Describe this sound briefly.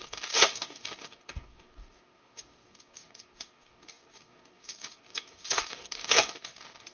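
Foil Panini Prizm basketball card packs being torn open one after another, the wrappers crinkling between tears.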